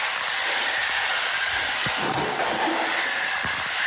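Toy RC stunt car's electric drive motors whirring steadily, with a couple of sharp knocks.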